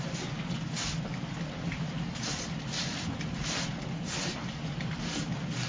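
Short straw hand broom sweeping a rug: a series of brief brushy swishes, roughly one a second, some stronger than others, over a faint steady low hum.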